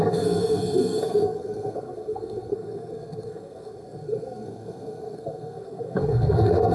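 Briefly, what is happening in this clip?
Scuba regulator breathing heard underwater through a camera housing.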